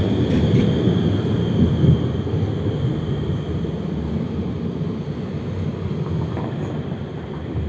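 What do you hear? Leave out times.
Electric street tram running past close by.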